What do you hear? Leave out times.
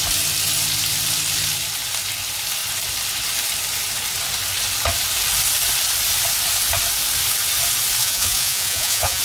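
Sliced onions, red peppers and carrot sizzling steadily in a frying pan while a silicone spatula stirs them.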